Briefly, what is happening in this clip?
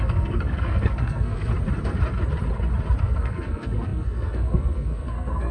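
Heavy diesel earthmoving machinery running steadily under load, a dense, continuous engine and mechanical noise with a strong deep rumble.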